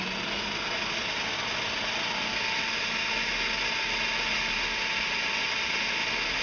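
Electric food processor switched on and running steadily, its blade chopping a thick mixture of smoked king mackerel and mango toward a paste.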